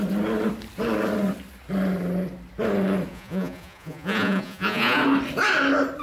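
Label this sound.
dog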